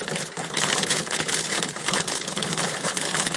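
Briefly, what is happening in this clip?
Hailstorm with heavy rain pelting down: a dense, unbroken clatter of countless small impacts.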